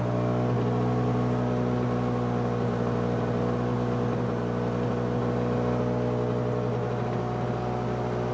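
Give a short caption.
Lawn-Boy 4651 mower's two-stroke engine running fast and steady at full throttle, its pitch wavering slightly.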